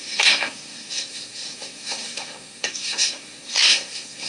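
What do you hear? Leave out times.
Soft copper tubing being hand-bent around a round form, knocking and clicking against the form and the metal bench, with scraping and rubbing in between.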